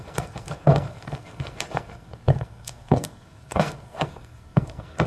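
A spatula stirring a thick, sticky mix of glue and shaving cream in a clear plastic tub: irregular soft strokes and knocks against the tub's plastic, the loudest about half a second in.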